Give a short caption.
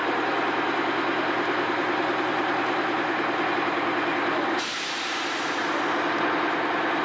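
Heavy engine running steadily.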